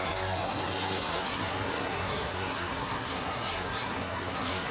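Steady outdoor background noise with a low rumble that eases off in the first second or so, and a few faint short high chirps.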